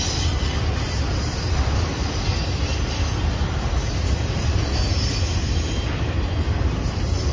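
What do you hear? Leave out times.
Union Pacific double-stack intermodal freight train rolling past, its container well cars making a steady low rumble on the rails.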